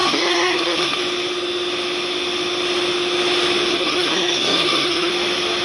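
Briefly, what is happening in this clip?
A small electric motor appliance running steadily, a constant whine over an even rushing hiss.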